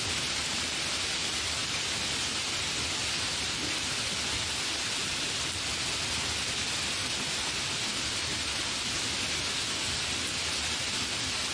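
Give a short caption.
Hard rain falling: a steady, dense hiss with no let-up and no thunder.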